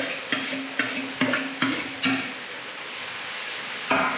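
Metal spoon knocking against a steel plate and the steel kadhai about twice a second as mashed potato is tapped off into the pan, each knock ringing briefly. After a pause there is one more knock near the end.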